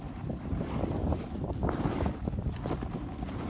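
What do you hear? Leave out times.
Wind buffeting the microphone of a camera carried downhill at speed, a heavy low rumble, mixed with the rasping scrape of the rider's edges over choppy, hard-packed snow.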